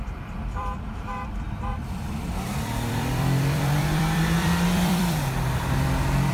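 Car engine accelerating hard, its pitch climbing steadily and then dropping at a gear change about five and a half seconds in, heard from inside a car's cabin. Three short beeps come first, about a second in.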